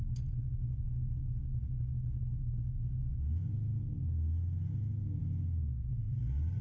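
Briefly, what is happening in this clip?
2004 Pontiac GTO's 5.7-litre LS1 V8 running steadily at low revs.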